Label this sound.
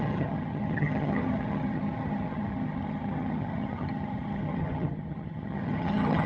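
boat engine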